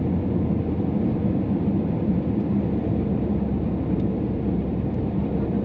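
Steady cabin noise of an Airbus A320neo descending on approach, heard from a window seat over the wing: an even rumble of engine and airflow with a faint steady hum.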